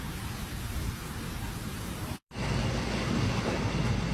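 Steady hiss of heavy typhoon rain and wind. It cuts out abruptly about two seconds in, and after a split second of silence a louder stretch of rain begins with a low rumble from a vehicle on a flooded road, growing louder near the end.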